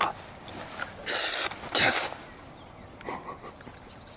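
A man's sharp, breathy exhale about a second in, then a hissed, whispered "yes" close to the microphone: excited breathing from a hunter whose shot has just dropped a bison.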